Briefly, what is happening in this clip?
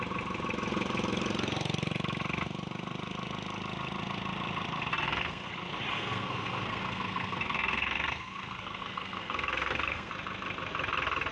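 Farmtrac tractor's diesel engine running under load while its PTO-driven rotary tiller churns through roadside brush and soil.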